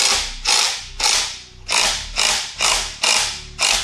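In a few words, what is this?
ratchet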